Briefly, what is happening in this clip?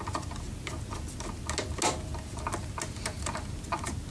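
Screwdriver turning a terminal screw on a three-way switch: a run of small, irregular clicks and scrapes.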